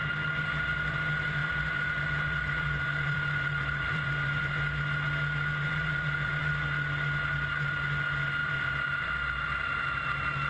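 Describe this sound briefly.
Snowmobile engine running at high, steady speed under way, its pitch holding with small rises and dips, over a low rumble.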